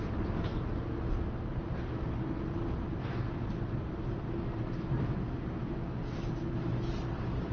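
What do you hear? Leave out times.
Steady mechanical hum and rumble of an indoor market hall's refrigerated display cases and ventilation, with two held low tones.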